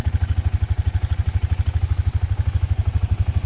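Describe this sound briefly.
2001 BMW F 650 GS's 652 cc single-cylinder four-stroke engine idling, a steady, rapid, even pulse.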